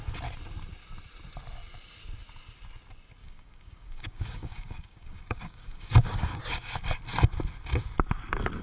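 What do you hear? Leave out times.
Metal clicks and knocks of carabiners and lanyard hardware being handled, mixed with footsteps on a dirt path, over a low rumble. The knocks come in irregular clusters.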